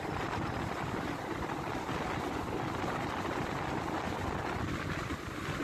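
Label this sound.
vehicle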